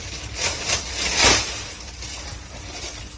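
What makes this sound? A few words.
bone saw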